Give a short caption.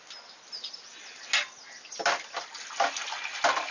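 Cooking sounds: metal pots and utensils knocking and clinking at irregular moments, about a dozen sharp strikes, over a low hiss.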